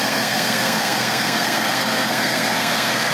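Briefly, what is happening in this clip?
Trailer-mounted Bandit brush chipper running at working speed while branches are fed into it, a loud steady engine and drum noise with the crackle of wood being chipped. Brief louder bursts come now and then as bigger pieces are taken in.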